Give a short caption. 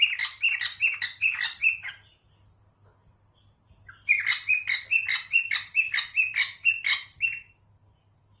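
Male cockatiel singing.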